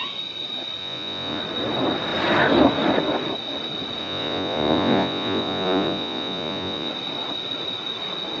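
Insects droning in one steady, high-pitched tone, with two louder swells of rushing noise, about one and a half seconds in and again about four and a half seconds in.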